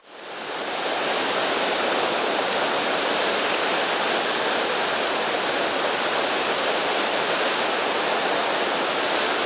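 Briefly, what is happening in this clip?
Fast-flowing river water rushing steadily, an even hiss without rhythm.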